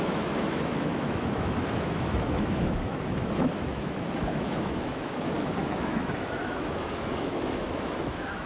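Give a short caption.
Whitewater rapid rushing and splashing around a kayak, loud and steady, with wind buffeting the microphone.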